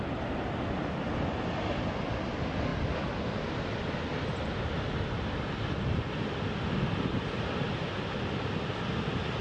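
Steady rushing of water from a single conduit outlet of the concrete arch dam, the jet spraying out of the dam face and crashing into the plunge pool below.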